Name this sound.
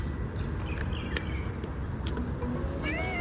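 cat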